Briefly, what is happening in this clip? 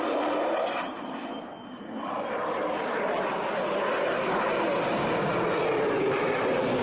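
Military jet flying low overhead.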